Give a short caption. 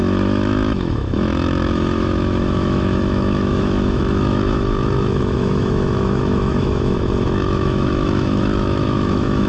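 Off-road vehicle's engine running under way, its pitch rising and falling with the throttle.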